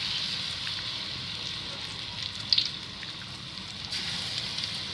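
Corn fritter batter frying in hot oil in a wok: a steady sizzling hiss as spoonfuls of batter go into the oil, with two brief clicks about halfway through.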